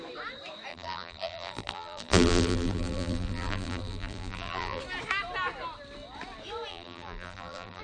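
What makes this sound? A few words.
thump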